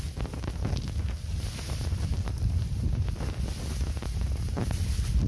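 Wind buffeting the microphone as a steady low rumble, with scattered small clicks and rustles from grass and plants being handled close by.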